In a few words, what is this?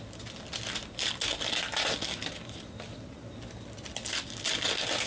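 foil wrapper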